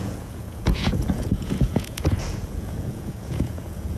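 A series of light, irregularly spaced clicks and knocks, starting about a second in, over a faint steady background.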